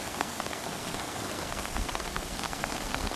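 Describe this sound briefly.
Heavy rain falling: a steady, dense hiss full of fine pattering drops.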